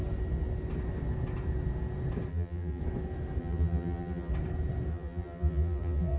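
City bus heard from inside the cabin while moving: a steady low rumble, a few faint knocks, and a thin whine that falls slowly in pitch over the last few seconds as the bus slows.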